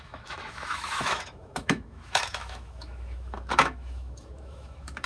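Hand work on a van's floor trim: a rustle, then several sharp metallic clicks and clinks of small screws and a Torx driver being handled, with a low hum under the second half.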